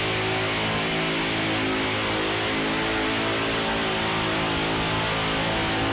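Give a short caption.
Garden tractor engine running at high revs while pulling a weight-transfer sled, loud and steady.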